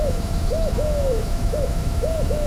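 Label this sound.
pigeon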